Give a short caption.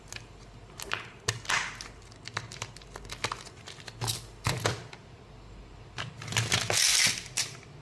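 Candy packaging being handled and opened by hand: a long run of scattered crinkles, clicks and short tearing sounds.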